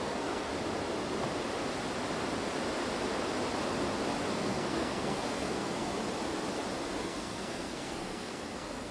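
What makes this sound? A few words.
river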